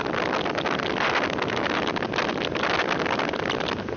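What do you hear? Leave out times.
Wind rushing over a bicycle-mounted camera's microphone while riding, a loud, steady noisy rush with constant crackling buffets.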